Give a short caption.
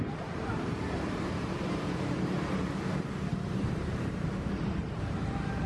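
Steady rumble of a Boeing 737's jet engines as the airliner taxis, with wind buffeting the microphone.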